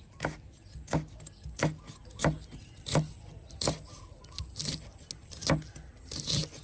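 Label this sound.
knife chopping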